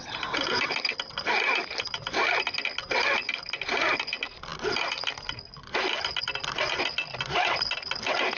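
Spinning fishing reel being cranked, a rapid ratcheting clicking in spells about a second long with short pauses and one longer pause about halfway: a hooked carp being reeled in.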